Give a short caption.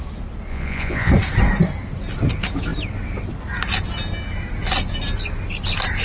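Ridge gourd being cut into small pieces against an upright, floor-mounted curved iron blade.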